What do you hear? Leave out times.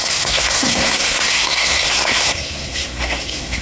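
Fish pieces shallow-frying in oil in an aluminium wok: a steady sizzle with fine crackling pops, the pieces being moved and turned with a metal spoon.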